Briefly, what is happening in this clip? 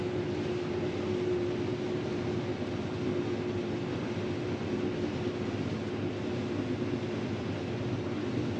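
New Holland CX combine harvester running steadily while harvesting grain, a constant machine hum with one held tone over a low rumble.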